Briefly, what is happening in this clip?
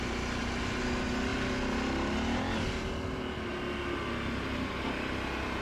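Husqvarna Norden 901 Expedition's parallel-twin engine with the catalytic converter removed and the stock muffler kept, heard while riding. The engine note rises and falls as the throttle opens and closes, over steady wind and tyre noise on gravel.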